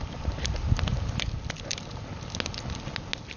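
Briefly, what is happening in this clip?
Open wood campfire crackling, with many sharp pops and snaps scattered over a steady hiss of burning logs.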